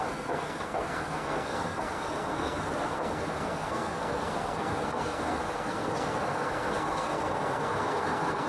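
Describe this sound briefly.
Tram running along its rails.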